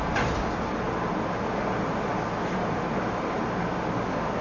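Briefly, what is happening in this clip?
Tokyu 9000 series commuter train running between stations, heard from on board: a steady rumble of wheels on rail with scattered sharp clicks.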